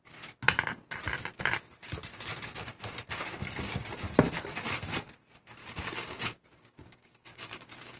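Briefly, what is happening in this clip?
Irregular scraping and rustling from eating, with food and utensils handled close to the microphone.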